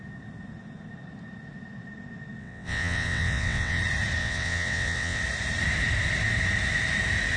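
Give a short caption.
F-16D fighter jet's engine running: a steady high-pitched whine over a rushing noise.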